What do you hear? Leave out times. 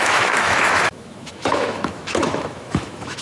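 Tennis ball struck back and forth with rackets in a clay-court rally.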